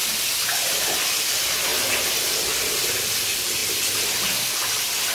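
Running water, a steady unbroken hiss.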